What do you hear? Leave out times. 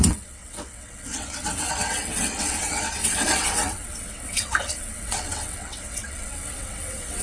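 A plastic spoon stirring and scraping cincau jelly mixture in a small stainless steel saucepan, with knocks against the pan.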